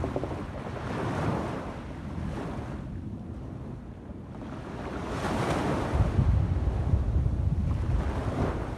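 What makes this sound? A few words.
ocean waves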